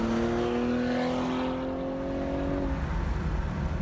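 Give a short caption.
Cadillac ATS-V coupe's twin-turbo V6 accelerating.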